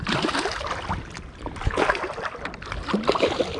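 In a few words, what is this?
water splash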